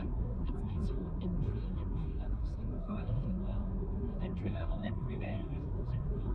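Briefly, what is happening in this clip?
Steady in-cabin drive noise of a McLaren 570S Spider cruising with the roof up: its twin-turbo 3.8-litre V8 and road noise as an even low rumble, with two people talking over it.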